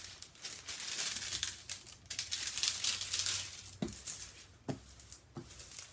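Clear plastic film on a diamond painting canvas crinkling as it is pulled and smoothed by hand, with three soft thuds in the second half.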